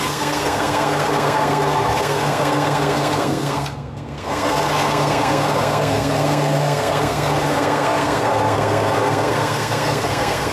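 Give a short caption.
Cordless power tool running against the sheet-metal front fender of a 1966 Plymouth Belvedere, stripping the paint. It runs in four long stretches with short pauses between them.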